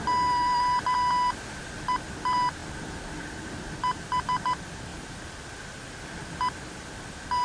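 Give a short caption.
FrSky Taranis transmitter's audio variometer beeping.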